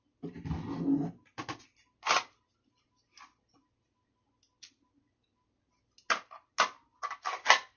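Handling noise from a semi-automatic pistol being picked up and handled: a rustle, a few sharp clicks and knocks, a quiet spell, then a quick run of clicks near the end.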